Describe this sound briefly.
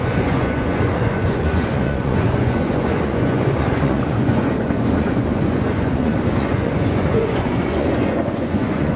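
Intermodal freight train's cars passing at about 70 mph: a steady rush of steel wheels on rail with clickety-clack over the joints.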